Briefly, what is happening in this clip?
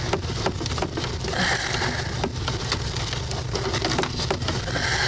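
Rapid, irregular crackling and clicking as a sewer camera's push cable is pulled back out through the drain pipe to the cleanout, over the steady low hum of a running engine.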